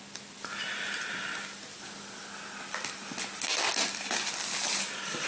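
Plastic shrink-wrap film being peeled and crumpled off a phone box: intermittent crinkling, loudest about three and a half seconds in.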